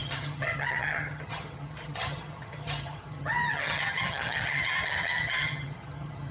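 Green parakeet calling: a few short chirps about a second in, then a louder rising-and-falling call about three and a half seconds in, followed by a quick chattering run of short notes for about a second and a half. A few sharp clicks fall between the calls as it pecks at a plastic toy car.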